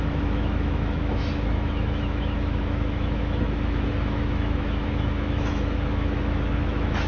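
Steady low mechanical hum with a constant drone, and a couple of faint clicks.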